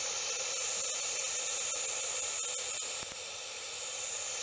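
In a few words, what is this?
spray can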